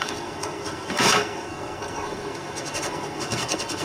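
A drive cage in a steel PC case being pulled out by hand, with one sharp clack about a second in and then light rattling ticks as the cage slides free.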